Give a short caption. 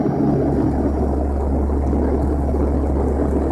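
Cabin noise inside a Bombardier Dash 8-100 twin-turboprop airliner on descent: a loud, steady engine and propeller drone with a strong low hum and airflow rush.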